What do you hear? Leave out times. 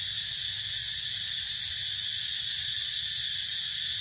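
Steady, high-pitched insect chorus that does not change.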